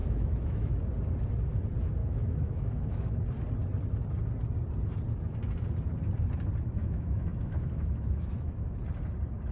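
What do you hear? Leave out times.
Airbus A380 cabin noise: a steady low rush of engine and airflow noise that slowly eases off, with a few faint clicks.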